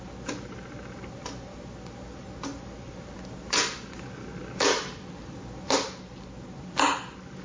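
White slime being folded and pressed by hand, trapped air popping out of it in sharp clicks. A few faint clicks come first, then four loud pops about a second apart in the second half.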